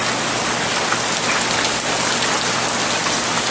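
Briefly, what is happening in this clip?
Steady rain falling, an even hiss of drops on wet surfaces.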